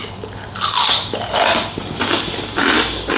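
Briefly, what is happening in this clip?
A person biting and chewing a crunchy coated chicken piece, with irregular crunches and mouth sounds.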